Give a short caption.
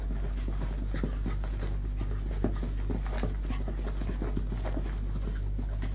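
A puppy spinning and nipping at its own tail on a carpet: faint, irregular scuffs and small clicks of paws and teeth, over a low steady hum.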